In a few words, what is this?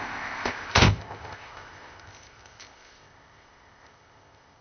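car interior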